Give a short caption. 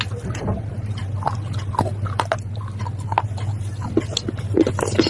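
Close-up biting and chewing of baked clay pot shards and slate pencil pieces: a long, irregular run of dry, sharp crunches and cracks over a steady low hum.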